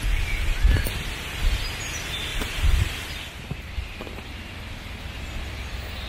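Rural outdoor ambience: a few faint bird chirps over a low, uneven rumble.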